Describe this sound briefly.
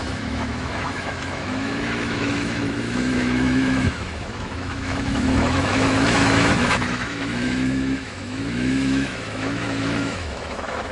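BMW GS motorcycle engine revving up and down as the bike is ridden on snow.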